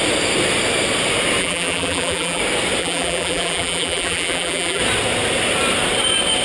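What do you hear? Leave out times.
Steady city street traffic noise from the road below, a continuous rumble of passing vehicles.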